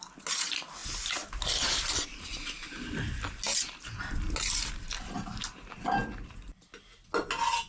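Dishes and eating utensils clinking and scraping in a string of irregular short knocks and rustles.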